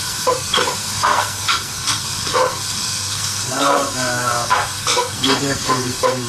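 Chopped garlic, ginger and onion sizzling in hot oil, with a steady frying hiss and a spatula clicking and scraping against the pan at irregular intervals as it is stirred.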